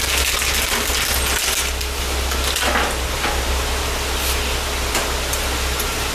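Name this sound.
plastic packaging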